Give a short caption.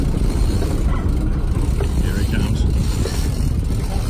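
Steady low rumble of a sportfishing boat's engine running at sea, mixed with the rush of wind and water.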